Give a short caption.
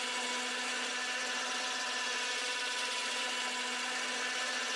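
Warn 2000 Series electric winch running steadily, its motor and gear drive whining as it reels in cable to pull a golf cart toward the truck.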